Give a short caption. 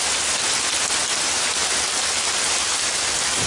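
Steady rain falling.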